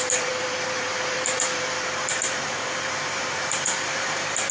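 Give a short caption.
Computer mouse button clicking.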